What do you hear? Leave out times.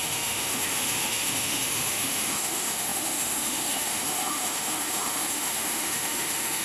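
Sawmill band saw cutting lengthwise through a large trembesi (rain tree) log: a steady, high-pitched hiss of the blade in the hardwood over the running machine.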